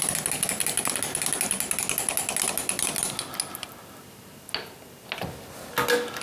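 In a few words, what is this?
lathe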